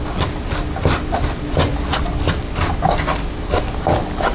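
Wooden rice paddle knocking and scraping against a wooden sushi-rice tub in soft, irregular clicks, as cooked rice is cut and folded to mix in the vinegar.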